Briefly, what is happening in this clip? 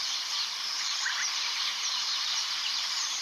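Dense, steady chorus of insects.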